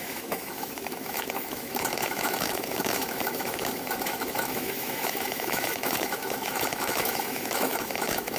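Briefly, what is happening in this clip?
Clatter and rattling of a bicycle being ridden, heard from a camera mounted on the bike: frequent sharp knocks and rattles over a steady rush of road noise.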